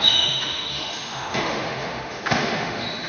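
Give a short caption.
Badminton rackets striking a shuttlecock back and forth in a fast doubles rally.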